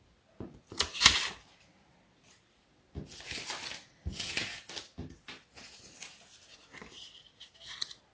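Euro banknotes handled by hand on a table: crisp paper rustling and sliding in short bursts, loudest just under one and a half seconds in, then a longer spell of rustling from about three and a half to five and a half seconds in and a few lighter rustles after.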